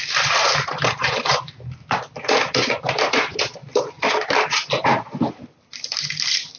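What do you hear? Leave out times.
Upper Deck Artifacts hockey card box and foil packs being handled and opened.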